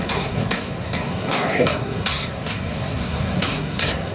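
Metal spatula striking a flat griddle in quick, uneven strokes, chopping and mixing kothu parotta with egg, over the steady sizzle of frying.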